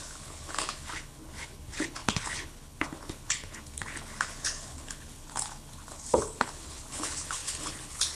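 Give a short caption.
Cutlery and dishes clinking and tapping during a meal, in scattered clicks with chewing between them, over a steady low hum.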